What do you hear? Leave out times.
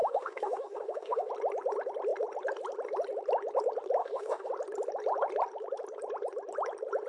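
Aquarium aeration bubbling: a stream of air bubbles rising through the tank water, a steady dense crackle of bubbling.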